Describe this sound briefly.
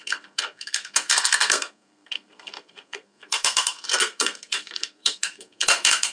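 Small neodymium magnet balls clicking and clattering as sheets of them are snapped onto a magnet-ball model, in bursts of sharp clicks with pauses between.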